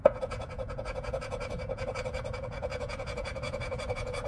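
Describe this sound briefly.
Round scratcher tool scraping the latex coating off a scratch-off lottery ticket in a steady rasp.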